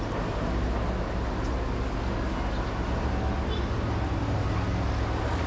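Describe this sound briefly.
Roadside city traffic with heavy diesel trucks and buses, a steady low engine rumble throughout.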